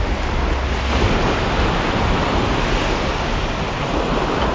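Small waves breaking and washing up a sandy beach: a steady rush of surf noise, with a low rumble of wind on the microphone.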